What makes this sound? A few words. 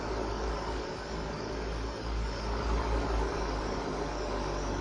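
turboprop engine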